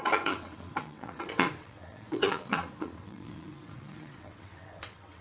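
Aluminium pressure cooker lid being fitted and locked shut on the pot: a run of sharp metal clinks and knocks over the first three seconds, then a last one near the end, over a steady low hum.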